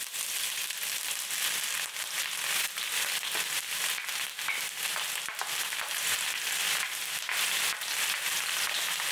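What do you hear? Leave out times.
Hot oil sizzling and crackling in a pan as food fries, a dense spatter of pops.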